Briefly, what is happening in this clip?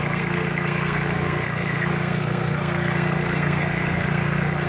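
Honda FQ650 power weeder running steadily under load, its engine driving the rotary tines through tilled soil.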